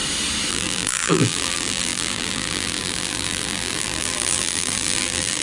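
Steady background hiss with a sharp metal click about half a second in and a few light clinks later, from the impeller being pushed onto the rotor shaft and clamped in a steel fixture.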